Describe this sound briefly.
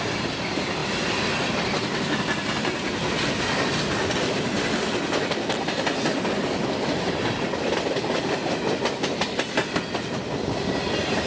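A CN freight train's hopper and tank cars rolling past close by: steel wheels clattering on the rails, with a dense run of sharp clicks over a continuous rumble.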